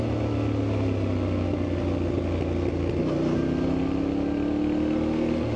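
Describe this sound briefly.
Yamaha Ténéré 700's 689 cc parallel-twin engine under way, revs rising and falling, with several sudden drops in pitch as the rider changes gear.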